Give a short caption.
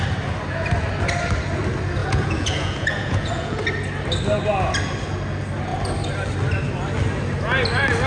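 A basketball bouncing on a hardwood gym floor during play, with people's voices calling and talking throughout.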